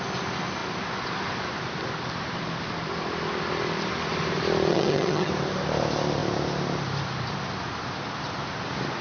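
A motor vehicle's engine humming as it passes, growing louder to a peak about halfway through and then fading, over a steady outdoor background noise.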